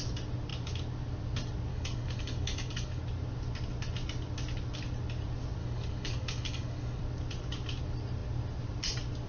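Typing on a computer keyboard: irregular runs of keystrokes, with one sharper keystroke near the end.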